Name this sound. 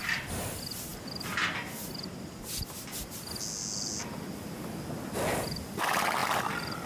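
horse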